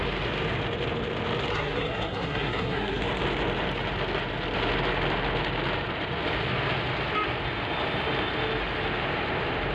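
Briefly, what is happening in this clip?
Heavy rain pelting a car's roof and windscreen, heard from inside the cabin as a dense, steady, loud hiss of a downpour.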